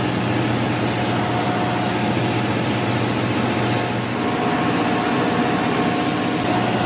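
Steady drone of running engine-room machinery and ventilation aboard a ship, with a few constant humming tones in it.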